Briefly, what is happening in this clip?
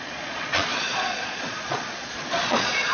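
GWR 5600 class 0-6-2 steam tank engine No. 5619 moving slowly.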